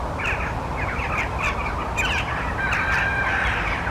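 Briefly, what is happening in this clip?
Western jackdaws calling.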